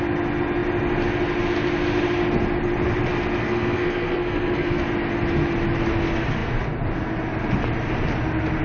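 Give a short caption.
Karosa B931 city bus running along the road, heard inside the passenger cabin.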